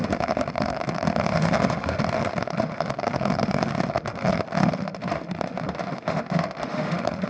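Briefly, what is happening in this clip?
Mountain bike rolling along a dirt fire road: a steady rush of knobby tyre noise and wind on the microphone, with small knocks and rattles as it runs over bumps.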